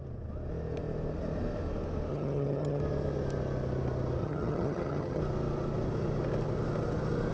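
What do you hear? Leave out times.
Yamaha R1 sport bike's inline-four engine running at road speed, heard from the rider's own bike with wind rush.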